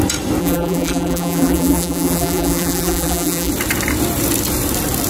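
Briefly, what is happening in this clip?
Raw pork belly slices sizzling on a hot stone griddle plate, with scattered crackles and pops.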